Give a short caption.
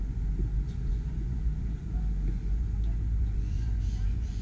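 Outdoor ambience.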